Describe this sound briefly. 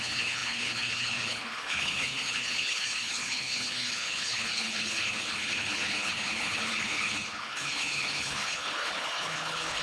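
Electric angle grinder grinding weld spatter off freshly welded steel hinges: a steady rough, hissing grind.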